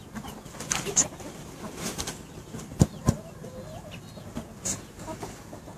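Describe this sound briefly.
Chickens clucking faintly in a yard.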